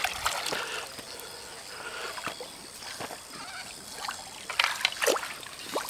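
Hooked carp splashing at the surface of shallow river water as a landing net is pushed through the water toward it, with a louder splash about six seconds in.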